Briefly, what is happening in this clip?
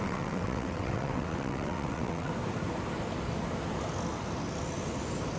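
Steady traffic noise from a busy multi-lane road: a continuous wash of passing cars and trucks, with no single vehicle standing out.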